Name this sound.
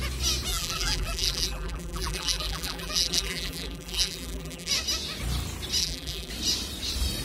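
zebra finch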